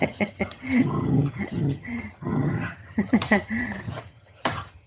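A dog growling in play, in several low rumbles of about half a second to a second each.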